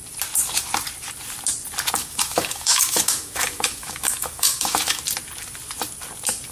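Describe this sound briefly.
Glitter glue slime being stirred in a plastic cup with a silicone spatula: a dense run of sticky clicks, crackles and squelches, with the spatula scraping against the cup.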